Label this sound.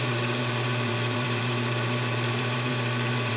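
lathe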